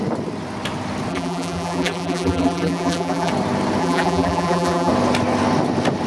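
Engine of a Scammell ex-military lorry running under load as it drags the tractor-pull weight-transfer sled, a steady, even note that grows slightly louder as the lorry comes closer.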